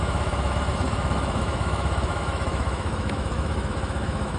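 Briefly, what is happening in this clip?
Honda Activa's single-cylinder four-stroke scooter engine idling steadily on a newly fitted carburettor while the carburettor is adjusted with a screwdriver; the idle slowly drops.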